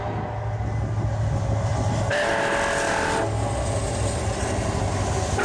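Lead diesel locomotive of a BNSF freight train passing close, its engine rumbling over rail noise, sounding two blasts of its air horn: one about a second long some two seconds in, and another starting near the end.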